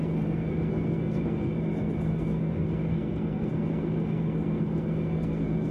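Airbus A321's CFM56 jet engines at idle thrust, heard from inside the cabin over the wing as the aircraft taxis onto the runway: a steady low drone with a fainter high whine and no spool-up.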